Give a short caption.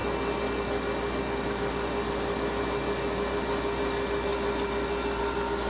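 Hensley Super Auger bulk feed trailer's hydraulically driven auger running steadily while unloading feed, with the truck's engine and hydraulic drive giving a constant hum and whine.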